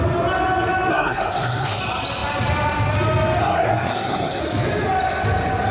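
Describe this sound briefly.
Basketball bouncing on a hardwood court during play, with players' voices and calls ringing through the sports hall.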